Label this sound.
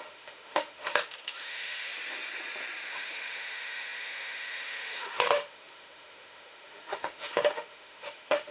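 heat gun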